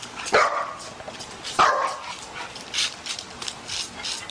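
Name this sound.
dog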